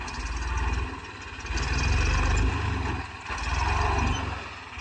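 New Holland 3630 tractor's diesel engine revving in three surges, rising and falling about every second and a half, as it strains against a loaded tipping trolley bogged in soft soil.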